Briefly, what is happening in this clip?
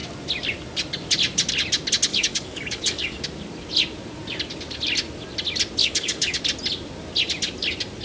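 Small songbirds chirping and singing.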